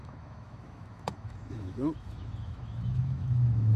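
A single sharp click as the upper vent screw on the lower unit of a Tohatsu MFS20 outboard is worked loose to drain the gear oil. A low steady motor hum comes up near the end.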